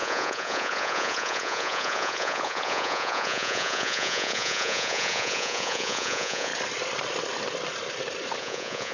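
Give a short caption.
Shallow garden brook trickling and babbling over gravel, pebbles and slate stones.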